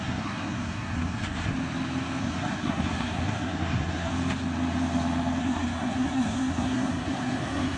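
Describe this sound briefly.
John Deere tractor's diesel engine running steadily as it pulls a bale-collecting trailer, a constant hum with machinery noise.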